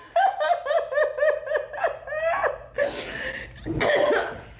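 High-pitched laughter in quick pulses, about five a second, for a couple of seconds, then two loud breathy blows of air.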